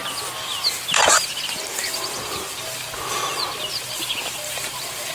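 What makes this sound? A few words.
lion cub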